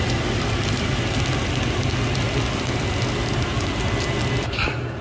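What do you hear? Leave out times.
Diced potatoes, onions and bell peppers sizzling and crackling in a nonstick frying pan.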